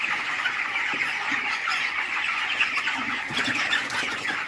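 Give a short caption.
A large flock of 25-day-old broiler chickens in a shed, many birds clucking and cheeping at once in a steady, dense chatter that grows louder over time.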